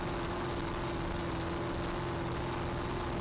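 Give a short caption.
Supercharged Ford engine of a blown flat-bottom boat running steadily underway at constant revs, a loud, even drone with no rise or fall in pitch.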